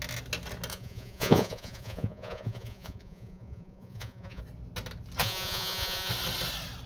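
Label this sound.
power screwdriver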